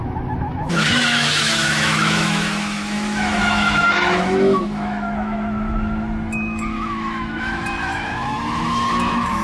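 Sports car engines held at high revs with tires squealing through a drift. The squeal starts about a second in and swells again around the middle and near the end.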